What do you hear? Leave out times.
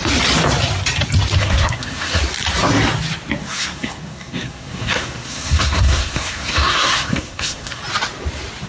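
A small long-haired dachshund moving about and nosing into a nylon pet carrier bag: scattered rustles and light scuffs.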